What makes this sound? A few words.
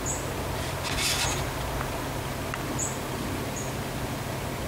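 chirps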